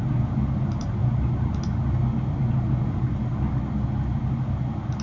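Steady low background hum, with about three faint mouse clicks spread through it.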